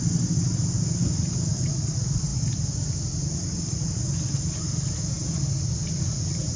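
A steady, high-pitched insect chorus drones without a break over a steady low rumble, with a few faint ticks.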